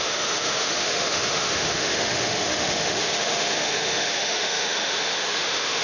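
2012 Chevy Equinox's four-cylinder engine idling steadily, heard from underneath the car, under a steady hiss.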